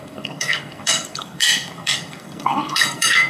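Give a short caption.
Metal spoon clinking and scraping against a ceramic bowl while scooping up curry and rice.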